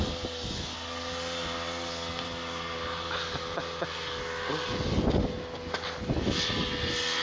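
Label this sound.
engine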